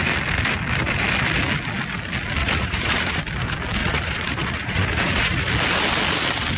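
Strong gusting wind buffeting the microphone, with the nylon rain-jacket hood rustling and flapping close by; a stronger gust comes near the end.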